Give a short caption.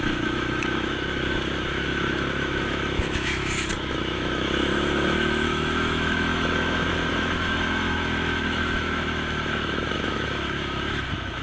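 Honda TRX450 sport quad's single-cylinder four-stroke engine running under load on a trail ride, its pitch rising and falling with throttle and gear changes. A few sharp clicks and knocks come through along the way.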